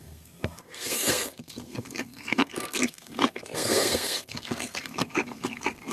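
Chapagetti black-bean instant noodles slurped into the mouth in two long hissing slurps, about a second in and again near four seconds. Wet chewing and lip smacking run between and after them.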